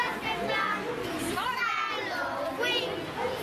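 Many children shouting, calling and chattering at once while they play in a gymnasium.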